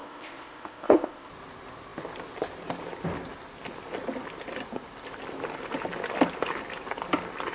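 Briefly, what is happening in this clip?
A utensil stirring cooked pasta in a stainless-steel Instant Pot inner pot: faint, scattered scrapes and clicks.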